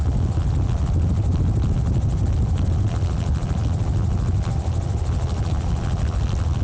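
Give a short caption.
Helicopter engine and rotor noise heard from aboard, a steady drone.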